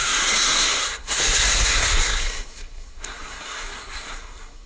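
A man breathing audibly through his nose while holding a yoga stretch: a soft breath, then a stronger one starting about a second in that lasts about a second, then quieter breathing.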